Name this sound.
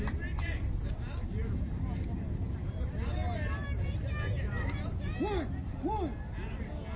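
crowd voices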